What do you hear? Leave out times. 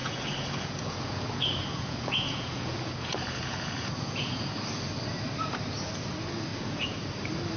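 Outdoor ambience: a steady high insect drone.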